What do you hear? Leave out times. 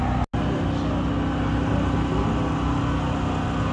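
Steady background hum and murmur of a large indoor hall.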